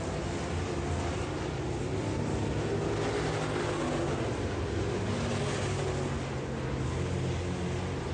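Street stock race car engines running on a dirt oval, a steady mechanical drone that grows louder about three and a half seconds in and eases off again.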